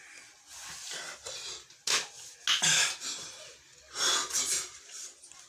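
A person gasping and breathing hard in short, noisy bursts from the burn of hot chillies, the sharpest two about one and a half and two and a half seconds in.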